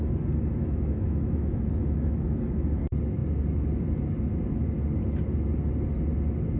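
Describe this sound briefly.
Jet airliner cabin noise in cruise-like flight beside a wing-mounted turbofan engine: a loud, steady, deep rumble with a constant hum of engine tones on top.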